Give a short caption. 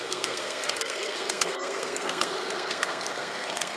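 An N gauge model train running along the track: a steady running noise with many light, irregular clicks from the wheels on the rails.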